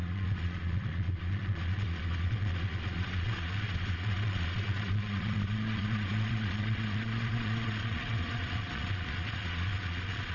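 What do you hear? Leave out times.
Lotus Elise engine pulling steadily uphill, heard from the open cockpit under a heavy rush of wind and road noise.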